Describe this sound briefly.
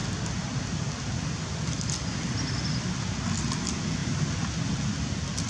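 Steady low rumble, with scattered sharp crinkles of a plastic snack wrapper as a macaque handles it and bites at it.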